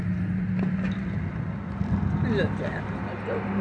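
A steady low engine hum that holds one pitch, with faint voices now and then.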